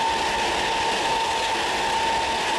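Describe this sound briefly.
GEC G315BZ DC traction motors of a Class 317 electric multiple unit whining at a steady pitch at speed, over steady wheel and rail noise, heard from inside the coach.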